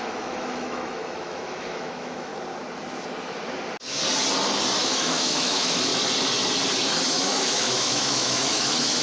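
BDLF QY-800 cement mortar spraying machine running with a steady mechanical drone; about four seconds in it switches abruptly to a loud, steady hiss as the spray gun blasts mortar onto a brick wall.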